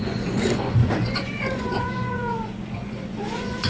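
A cat meowing: one long, drawn-out meow of over a second, then a shorter rising one near the end. A sharp knock about a second in as the 3D-printed plastic tooth box is handled.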